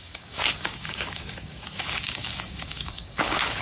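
Bare feet stepping through dry leaf litter, dead fern fronds and sticks, giving irregular crackles and snaps at a slow walking pace. A steady high hiss runs underneath.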